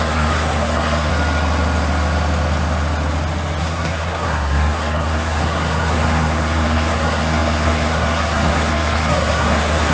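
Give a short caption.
Komatsu crawler bulldozer's diesel engine running as it pushes dirt and gravel.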